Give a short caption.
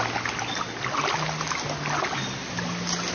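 Feet wading and splashing through a shallow, muddy stream, with water sloshing.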